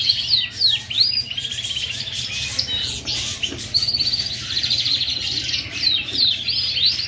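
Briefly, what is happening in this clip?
Caged Gloster canaries singing, a continuous run of quick chirps and rapid trills, over a steady low hum.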